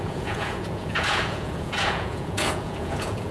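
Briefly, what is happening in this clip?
About eight short, sharp clicks at uneven intervals over a steady low background hum, the first the loudest.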